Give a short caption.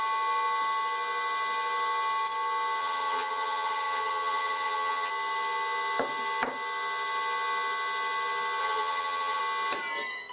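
A VFD-driven electric motor running a lathe through a V-belt, with a steady, loud whine of several tones.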